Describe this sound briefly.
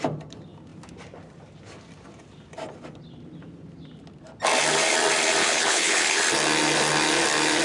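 Cordless drill driving a self-tapping screw through the car's sheet-metal firewall: a few light handling knocks.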